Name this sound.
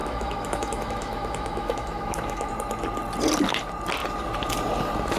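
handling noise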